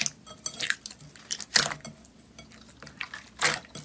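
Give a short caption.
Slime being squeezed and kneaded by hand in a bowl, giving many sharp, irregular clicks and pops.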